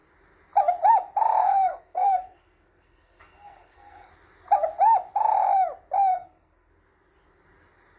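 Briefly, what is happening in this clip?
Spotted dove cooing.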